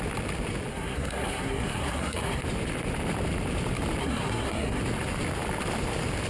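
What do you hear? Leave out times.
Mountain bike rolling fast along a dirt forest trail: a steady rumble of tyres on the ground, with the bike rattling over the bumps and a couple of sharper clicks.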